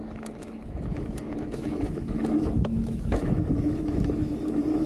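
Mountain bike coasting down a dirt trail: the rear freehub buzzes as a steady whine, over tyre rumble and scattered clicks and rattles from the bike on the ground. It gets louder as speed builds.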